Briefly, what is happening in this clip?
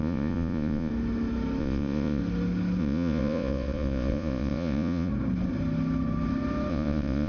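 Chevrolet Camaro race car's V8 engine heard from inside the stripped cockpit under hard driving, its pitch climbing again and again with acceleration and breaking off at gearshifts and lifts.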